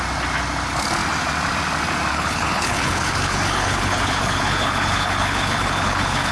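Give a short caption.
International Harvester 1066 tractor engine running steadily as the tractor drives closer, slowly growing louder.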